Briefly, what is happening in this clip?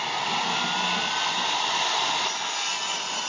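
Portable jobsite table saw running and ripping wooden boards, its motor whine dipping and rising as the blade takes the load.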